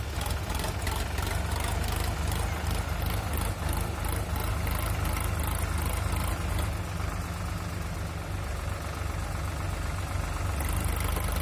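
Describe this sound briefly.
Sonalika tractor's diesel engine pulling a loaded trolley through mud.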